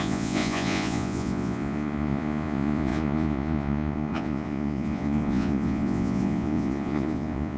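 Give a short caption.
JCB backhoe loader's diesel engine running, revving up several times as the hydraulics swing and work the backhoe arm.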